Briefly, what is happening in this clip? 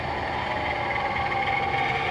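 Hardinge HLV-H-EM toolroom lathe running, its spindle drive giving a steady mechanical whine.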